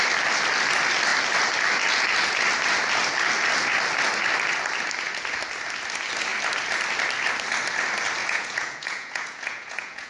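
Congregation applauding: dense clapping that fades and thins out to a few separate claps over the last couple of seconds.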